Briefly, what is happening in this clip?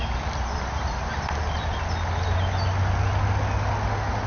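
Outdoor field ambience.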